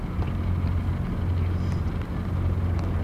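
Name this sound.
engine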